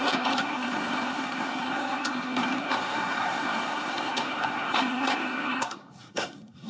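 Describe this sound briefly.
Bench drill press running and boring holes into a thick wooden branch.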